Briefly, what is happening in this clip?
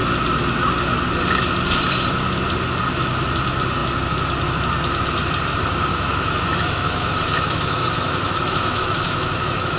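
Interior of a moving route bus: the engine runs under load.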